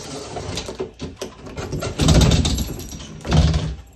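White bifold closet doors being pulled open by hand, with two dull bumps about two and three and a half seconds in, the first longer.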